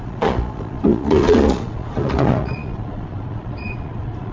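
Air fryer basket scraping and knocking as it is slid into the air fryer, then shutting with a sharp clack about two and a half seconds in. Near the end the air fryer's control panel gives a short beep as it is set.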